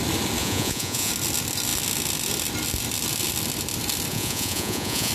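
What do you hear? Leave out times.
Steady crackle and hiss of MIG (wire-feed) arc welding, with a steady hum underneath.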